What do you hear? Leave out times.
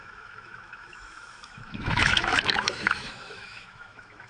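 Scuba diver breathing through a regulator underwater.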